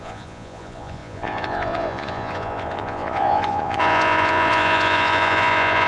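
Distant voices over an outdoor field microphone, then from about four seconds in a steady pitched tone, like a horn, holding for about three seconds.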